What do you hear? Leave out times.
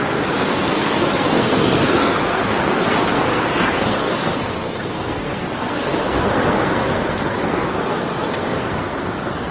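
Ocean swell breaking and washing across a flat rock shelf.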